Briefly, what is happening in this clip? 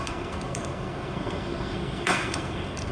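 Plastic snap clips of an HP 15 laptop's bottom cover popping loose as it is pried open with a plastic pry tool.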